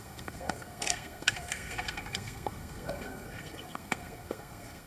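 Tennis balls being hit with rackets and bouncing on a hard court in a quick doubles exchange at the net: a string of sharp irregular pops, the loudest about one and a half seconds in, thinning out near the end as the point finishes.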